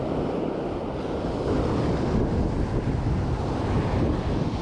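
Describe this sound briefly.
Surf breaking and washing up a sandy beach, with wind buffeting the microphone.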